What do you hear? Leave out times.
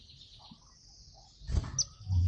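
A caged sunbird singing.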